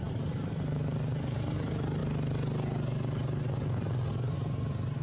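A motor engine running steadily at idle, a continuous low hum.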